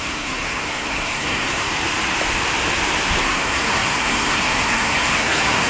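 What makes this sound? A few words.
water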